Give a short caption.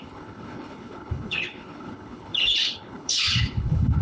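Young cockatiels chirping and squawking: about a dozen short, harsh calls at irregular intervals.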